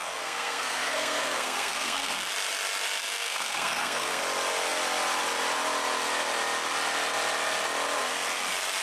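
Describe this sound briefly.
Electric jigsaw cutting through a thick wooden board, its motor running steadily under load with a wavering pitch.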